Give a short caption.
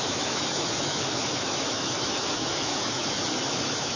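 Waterfall cascading down over rock: a steady, even rush of falling water with no break.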